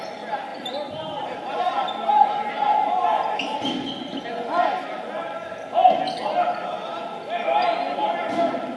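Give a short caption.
Dodgeballs bouncing and slapping on a hardwood gym floor now and then.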